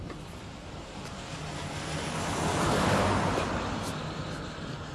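A vehicle passing by: a steady engine-and-road noise that swells to its loudest about three seconds in and then fades away.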